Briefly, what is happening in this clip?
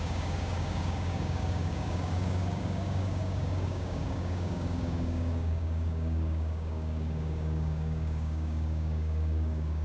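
Champion Citabria's piston engine and propeller droning inside the cockpit, the whine gently rising and falling in pitch.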